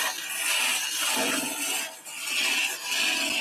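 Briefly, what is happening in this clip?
Thin parting tool cutting a groove into a wooden blank spinning on a lathe: a scraping, hissing cut that comes in short passes with brief breaks.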